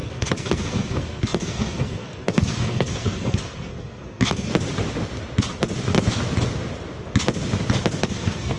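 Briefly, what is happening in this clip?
Fireworks display.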